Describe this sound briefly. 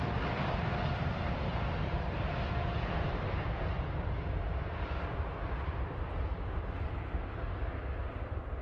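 Boeing 787-9's Rolls-Royce Trent 1000 turbofan engines whining at taxi power as the airliner rolls past on the ground.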